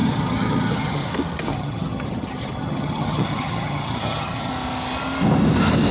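Low rumble of a wheel loader's diesel engine working a demolition debris pile, with faint squeals and ticks. The rumble jumps suddenly louder about five seconds in.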